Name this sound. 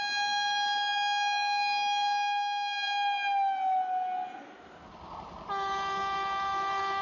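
train horn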